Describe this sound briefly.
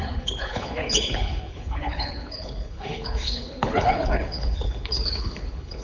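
Family badminton doubles rally in a gym hall: repeated sharp racket strikes on the shuttle and footfalls on the wooden court floor, with players' voices and calls throughout.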